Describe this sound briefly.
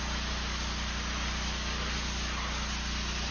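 Pressure washer running with a steady motor hum while its jet hisses against corrugated metal shed siding, blasting off moss and grime.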